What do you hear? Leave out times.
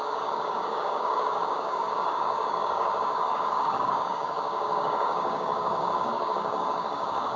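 Steady engine hum of a Great Lakes freighter running as it passes through the canal.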